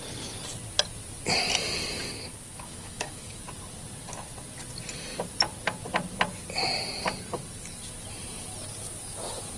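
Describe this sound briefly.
Sharp metal clicks and clinks of a grease gun's hose coupler being worked onto the zerk fitting of a mini excavator's track tensioner.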